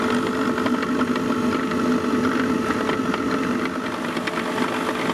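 Blower fan on a 7¼-inch gauge steam locomotive running with a steady hum, drawing the fire and hot gases through the boiler while steam is being raised.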